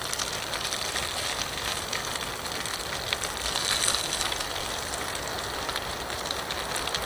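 Grated boiled potato sizzling in hot olive oil in a frying pan over a campfire, a steady frying hiss with a few faint crackles.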